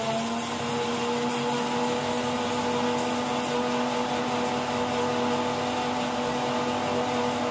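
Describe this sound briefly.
Kitchen mixer grinder (mixie) grinding green chillies, its jar held down by hand.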